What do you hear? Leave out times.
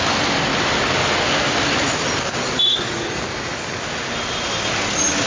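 Busy street traffic: buses, cars and motorcycles passing, engines and tyres making a steady, dense noise.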